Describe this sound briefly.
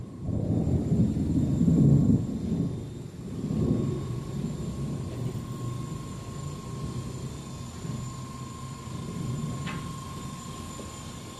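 WLtoys V913 electric RC helicopter in flight: a steady high motor and gear whine with rushing air noise in patches.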